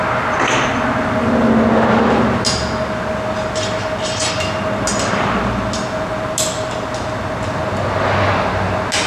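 Sharp metal clinks and taps, about a dozen at irregular intervals, as a long magnetic socket tool and its socket and bolt are handled and fitted, over a steady hum.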